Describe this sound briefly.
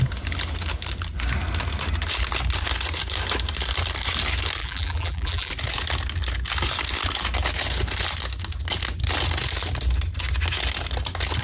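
Plastic wrapper of a trading card pack crinkling and tearing as it is worked open, a dense run of crackles; the pack is a stubborn one to open.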